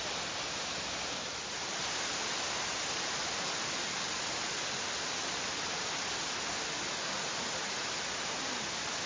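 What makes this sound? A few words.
rushing noise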